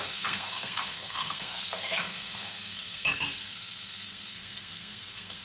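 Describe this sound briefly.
Fat and meat drippings sizzling in a stainless steel frying pan.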